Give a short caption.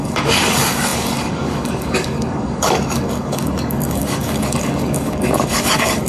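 Kitchen knife sawing through a crusty bread roll stuffed with steak, cheese and onions: scattered crackling, scraping strokes of the knife through the crust.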